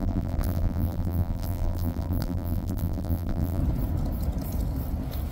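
Burning cardboard and scrap wood crackling, with scattered sharp pops over a low steady rumble. A katydid calls in the background as a fast, regular, very high-pitched pulsing.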